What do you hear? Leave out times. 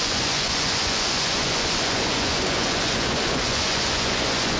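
Heavy, steady wind noise buffeting the camera microphone on a 2005 BMW F650CS motorcycle riding at highway speed, with engine and tyre noise underneath.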